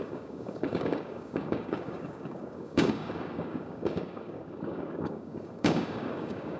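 Many fireworks going off around the listener: a continuous crackle and rumble of bursts, broken by sharp loud bangs, the two loudest about two and a half and five and a half seconds in.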